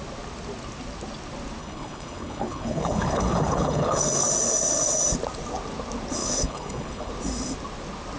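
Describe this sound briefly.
Scuba diver breathing through a regulator underwater.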